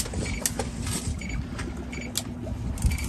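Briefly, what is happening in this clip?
Fishing reel being cranked to bring in a fish, its gears clicking, over a low steady hum.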